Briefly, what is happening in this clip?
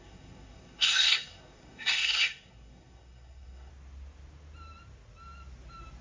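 Red-fronted macaw giving harsh squawks.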